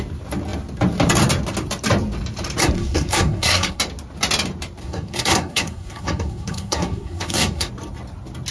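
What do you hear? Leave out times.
Twin-wall plastic roof panels being pushed and slid into a greenhouse's metal frame: irregular scraping, rattling and knocking.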